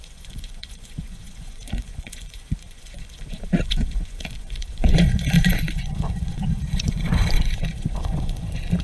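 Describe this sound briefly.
Underwater sound picked up through a camera housing: a low rumble with many scattered small clicks and crackles.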